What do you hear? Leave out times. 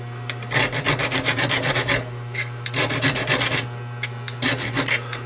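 A small hand hone stone rubbed back and forth on the steel hammer of an Uberti 1862 Police cap-and-ball revolver, in runs of quick short strokes with pauses between. The stone is taking off casting scale and breaking sharp edges to smooth the part.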